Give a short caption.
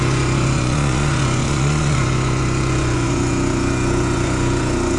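Honda sport ATV's single-cylinder four-stroke engine running under way, its pitch rising and falling with the throttle.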